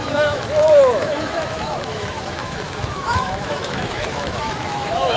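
Indistinct voices of parade marchers and onlookers talking and calling out, over a steady background hiss.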